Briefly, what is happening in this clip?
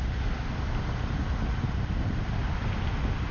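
Steady, loud wind rush buffeting the camera microphone while riding a 2022 Honda Grom, a 125 cc single-cylinder motorcycle, with its running noise mixed under the wind. It is steady throughout, with no clear change in engine speed.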